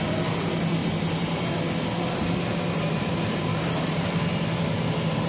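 Food-processing machinery running steadily: a constant low hum with a thin steady tone and a high hiss above it, unchanging throughout.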